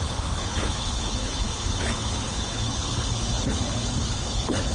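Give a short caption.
Outdoor background noise: a steady low rumble on the microphone under a faint, even high hiss.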